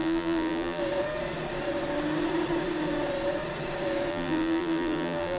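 Monoprice Mini Delta delta 3D printer printing, its stepper motors whining in two steady tones that waver slightly in pitch as the arms move the print head; a noisy little bugger.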